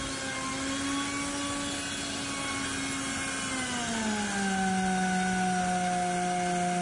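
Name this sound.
belt polisher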